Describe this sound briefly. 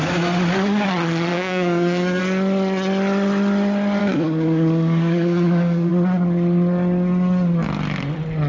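Rally2 cars' turbocharged 1.6-litre four-cylinder engines at full throttle on a gravel stage, one car after another, revs climbing and dropping sharply with each quick gear change, with gravel hissing and crunching under the tyres.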